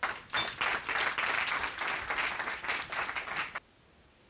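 Audience applauding: a crackle of many hands clapping that builds quickly and cuts off suddenly nearly four seconds in.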